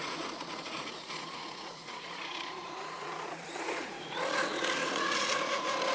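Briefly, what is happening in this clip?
Traxxas Slash 4x4 electric RC truck's motor and drivetrain whining, the pitch rising and falling with the throttle as it drives through snow.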